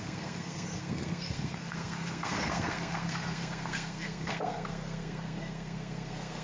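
Toyota Camry idling with a steady low hum, with a few footsteps on gravel about a third and two-thirds of the way in.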